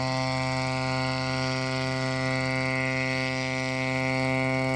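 Small unmanned crop-spraying helicopter's engine and rotor running at a steady drone as it comes down to land on the grass, growing a little louder near the end.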